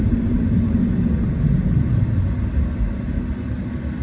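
Steady low road and tyre rumble heard inside the cabin of a moving Tesla electric car, with a faint steady hum underneath.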